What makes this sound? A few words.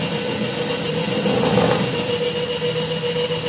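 electric motor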